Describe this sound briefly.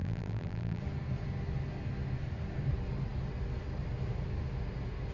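Steady hum and rumble of bakery machinery running.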